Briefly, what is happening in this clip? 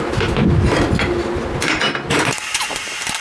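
Steel parts handled and set down on a steel-topped workbench.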